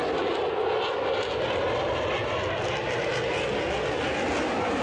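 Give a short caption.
Jet aircraft flying overhead.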